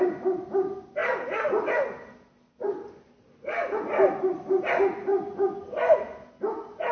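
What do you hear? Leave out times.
Dogs barking at a mountain lion.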